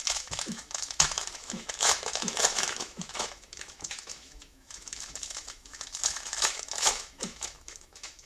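Plastic cellophane wrapper of a 2020 Panini Prizm football cello pack being torn open and crinkled in the hands, a run of crackles with several louder crinkles that dies away near the end.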